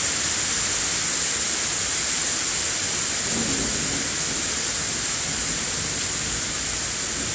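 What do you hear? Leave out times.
Steady rain hissing down during a thunderstorm.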